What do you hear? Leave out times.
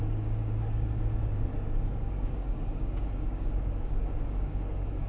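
Steady low rumble of a vehicle driving along a paved road, heard from inside the cabin: engine hum and tyre noise.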